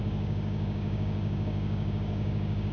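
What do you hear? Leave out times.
A dog barking a few times over a steady mechanical hum, as of a motor running.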